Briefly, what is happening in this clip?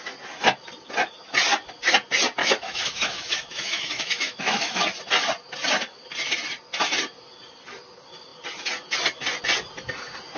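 Steel trowel scraping and smoothing wet mortar over brickwork and a concrete counter edge, in quick irregular strokes with a few short pauses.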